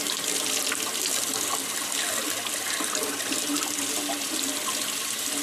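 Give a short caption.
Kitchen faucet running steadily into a stainless-steel sink, the stream splashing over a kukri blade as the mustard patina coating is rinsed off.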